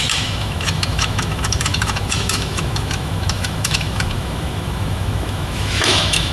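Light metallic clicks and taps of hand tools against billet aluminium rearset parts while a footpeg bracket is fitted, with two sharper clacks near the end.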